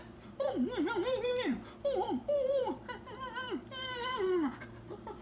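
A man's voice imitating a dog: a quick run of short, high whines and whimpers, most of them sliding down in pitch.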